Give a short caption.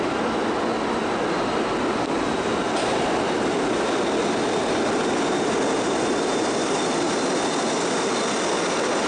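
Budd-built R32 stainless steel subway train pulling into an underground station, running steadily and loudly on the rails.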